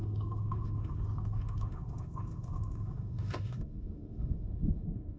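Coffee trickling and dripping from a pour-over dripper into a metal camp mug, with a sharp click about three seconds in.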